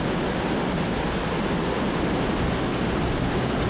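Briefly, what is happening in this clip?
Steady rushing of water pouring through a dam spillway.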